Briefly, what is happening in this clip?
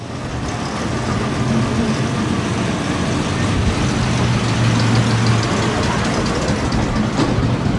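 Ferrari 330 GTO recreation's Tipo 209 V12 engine running steadily at low revs.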